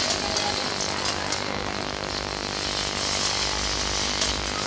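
Roasted rice grains poured slowly off a plate into hot water in a pressure cooker: a steady patter of many small ticks.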